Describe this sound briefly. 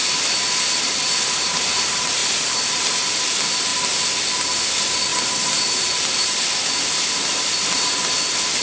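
Fiber laser cutter cutting 2 mm stainless steel sheet: a steady, loud hiss from the assist-gas jet at the cutting head.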